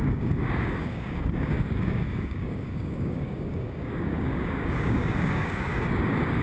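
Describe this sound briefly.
Wind rumbling over a GoPro's microphone while skiing downhill at speed, mixed with the skis running on groomed snow; it grows slowly louder.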